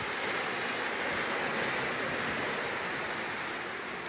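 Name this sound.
ocean waves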